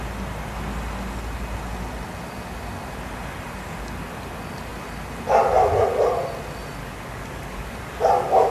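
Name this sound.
dog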